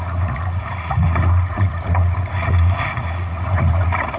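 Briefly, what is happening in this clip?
Water rushing along the hull of a Lightning sailboat running under spinnaker, under an uneven low rumble of wind buffeting the camera's microphone.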